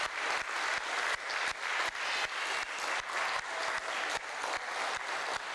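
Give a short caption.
Audience applauding.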